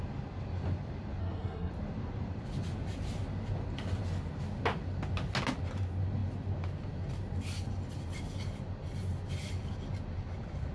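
Stained pallet-wood boards knocking against each other and the workbench as they are handled, two sharp knocks about four and a half and five and a half seconds in and a few lighter clicks, over a steady low hum.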